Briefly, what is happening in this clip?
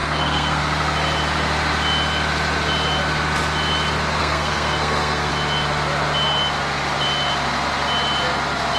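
Concrete mixer truck backing up.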